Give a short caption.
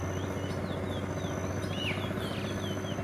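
Birds chirping over a steady low motor hum.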